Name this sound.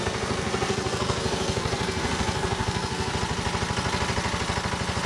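boat engine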